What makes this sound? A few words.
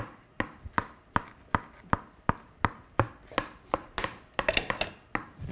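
bouncing ball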